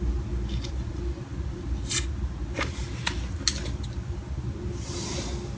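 A few sharp computer-mouse clicks about two to four seconds in, over a low steady hum, with a short soft hiss near the end.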